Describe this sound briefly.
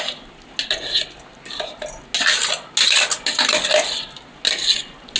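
Metal spoon scraping thick ground tomato sauce out of a steel pot into a ceramic bowl.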